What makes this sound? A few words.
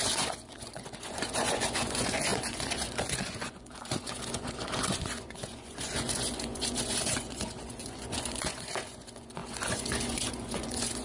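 cardboard box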